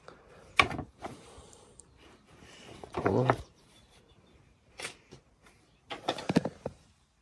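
Hands fitting a foam air filter and handling the plastic air cleaner parts on a Briggs & Stratton V-twin: scattered plastic clicks and rubbing, with a sharp click about half a second in and a quick run of clicks near the end.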